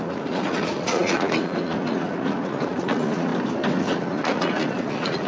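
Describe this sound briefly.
60 cm narrow-gauge train's wagons rolling along the track, wheels clacking over the rail joints.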